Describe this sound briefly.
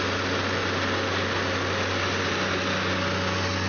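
Excavator's heavy diesel engine running steadily at working speed.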